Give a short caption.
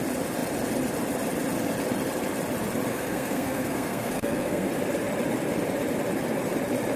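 Sawmill machinery running steadily, a continuous mechanical hum with a few held tones and no breaks.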